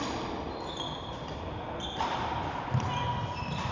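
Badminton play on a wooden sports-hall floor: sharp racket-on-shuttlecock hits or footfalls at the start and about two and three seconds in, with short high shoe squeaks, echoing in the large hall.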